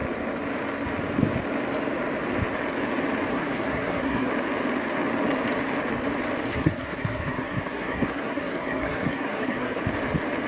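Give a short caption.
A2B Metro electric bike under way: a steady running hum with tyre and road noise, and a few small clicks and knocks.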